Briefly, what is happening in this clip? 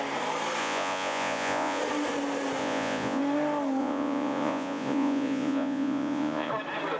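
A BMW 323i E21 hill-climb car's 2.3-litre straight-six racing engine, driven hard up a mountain road. Its pitch climbs under full acceleration and drops back again and again through the gear changes and between corners.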